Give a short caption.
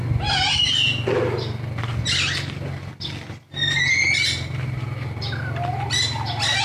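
Small parrots chirping and squawking in short, irregular calls, some with quick rising and falling whistles, over a steady low hum.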